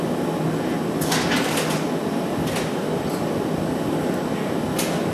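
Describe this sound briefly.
Steady roar of hot-shop furnaces and ventilation. Scattered sharp clicks and taps of steel glassworking tools and the blowpipe against the glass and the bench.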